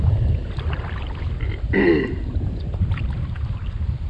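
Wind buffeting the microphone with a steady low rumble as a kayak heads into the wind, with faint water sounds around the hull. A brief voice sound comes about two seconds in.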